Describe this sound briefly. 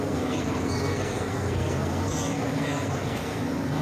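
Outdoor ambience: faint birds chirping over a low, steady rumble of distant traffic.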